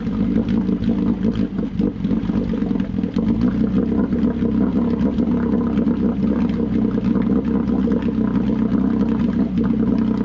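1972 Johnson 9.5 hp two-cylinder two-stroke outboard running steadily in a test barrel, its propeller churning the water. Near the end the revs pick up as the throttle is opened.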